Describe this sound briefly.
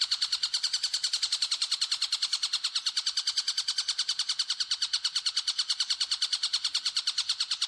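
Ciblek gunung, a prinia, singing in the rapid machine-gun 'bren' style.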